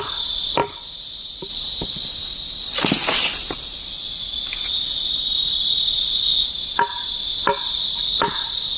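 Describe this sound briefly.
Wooden stakes being knocked into the ground.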